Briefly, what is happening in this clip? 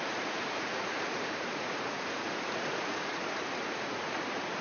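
Köprüçay River rushing through rapids.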